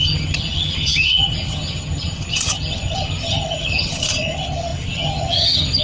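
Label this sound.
bird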